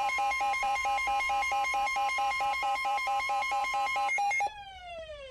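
Midland weather alert radio sounding its warning alarm: a loud, rapid pulsing beep, about six a second, over a steady tone near 1 kHz, the NOAA Weather Radio warning alarm tone for a severe thunderstorm warning. Both cut off about four and a half seconds in, and a falling tone glides down as the alarm ends.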